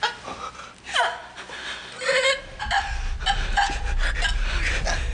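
A woman gasping and choking in short, strained breaths and cries during a convulsive fit. A low rumbling drone sets in about two and a half seconds in beneath the gasps.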